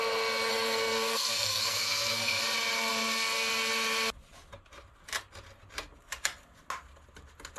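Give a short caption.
Fein oscillating multi-tool fitted with a new blade, buzzing steadily as it plunge-cuts an opening in a veneered wooden panel.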